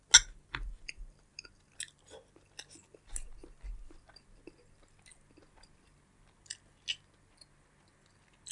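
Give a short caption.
Close-miked chewing and biting while eating seafood boil: wet smacking, crunches and sharp clicks scattered throughout, with a few louder low thumps.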